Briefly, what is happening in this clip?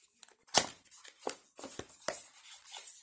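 Packaging of a Mi Smart Band 4 box being torn open and handled.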